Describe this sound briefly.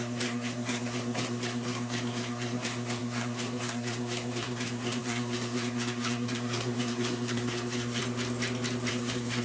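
Motorised home treadmill running steadily with a basset hound walking on the belt: a constant motor hum with a fast, even clicking from the moving belt.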